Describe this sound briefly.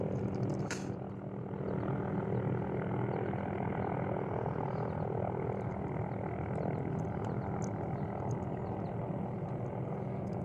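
Helicopter hovering overhead, a steady drone.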